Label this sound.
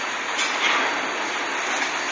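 computer keyboard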